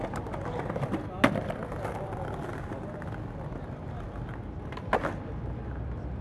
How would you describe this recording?
A group of young skaters try new tricks. Zoom H4n